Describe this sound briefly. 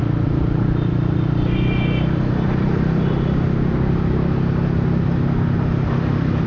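Yamaha XSR155's single-cylinder engine running under a riding load in city traffic, its pitch rising and falling with the throttle, heard from the rider's helmet with wind and road rumble.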